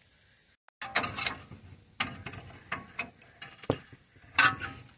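Hand tools clicking and clinking on the steel lower ball joint and control arm of a 1995 Holden Rodeo's front suspension during the ball joint's removal: irregular metal clicks, with a sharper knock about four seconds in.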